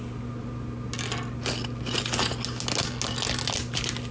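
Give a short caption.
Mega Construx plastic pieces and their packaging being handled.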